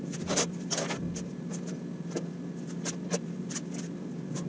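Light, irregular metallic clicks and taps as a new bandsaw blade is worked over the Laguna 18BX's upper wheel and knocks against the wheel and frame, over a steady low hum.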